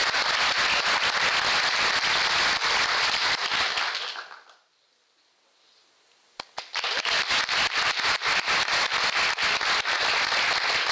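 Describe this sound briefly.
Audience applauding loudly in three bursts, each cut off sharply into a brief hush, the crowd answering a performer's arm gestures.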